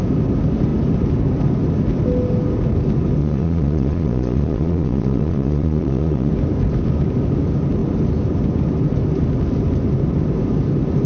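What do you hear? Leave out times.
Jet airliner engines running, a loud steady rumble with a faint steady whine over it.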